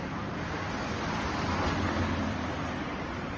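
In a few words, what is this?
traffic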